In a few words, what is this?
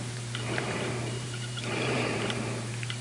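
breathing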